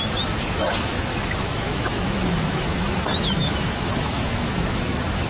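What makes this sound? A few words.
outdoor ambience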